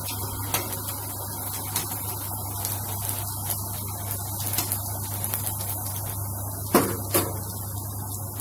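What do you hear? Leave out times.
Golgappa puris sizzling and crackling as they fry in hot oil in a kadhai.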